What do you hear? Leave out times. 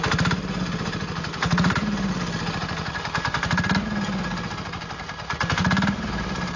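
Chinese 196cc single-cylinder diesel engine being started.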